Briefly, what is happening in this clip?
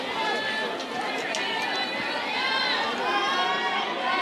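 Many voices from a softball stadium crowd and the dugouts, calling and chattering over one another at a steady level.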